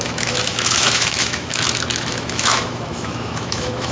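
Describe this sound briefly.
Thin plastic zipper storage bag crinkling in several short bursts as a bell pepper half is pushed into it and the bag is handled.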